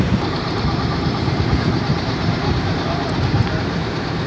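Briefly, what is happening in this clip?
Steady low rumble of engines or vehicles running in the background, with a few faint clicks.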